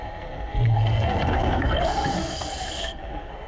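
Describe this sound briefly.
Scuba diver breathing through a regulator underwater.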